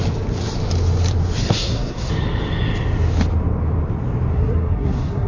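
Car cabin noise while driving: a steady low rumble of engine and tyres, with a single sharp click a little under one and a half seconds in.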